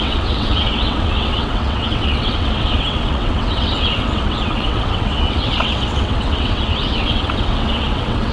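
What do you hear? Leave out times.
A steady chorus of high, rapid chirping that goes on without a break, over a low steady background hum.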